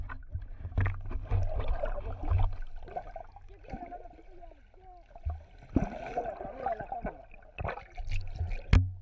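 Water sloshing and trickling, with a low rumble and a few sharp knocks, the loudest about eight and a half seconds in.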